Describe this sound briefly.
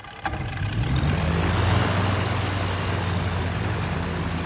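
Cavalon gyroplane's engine being started.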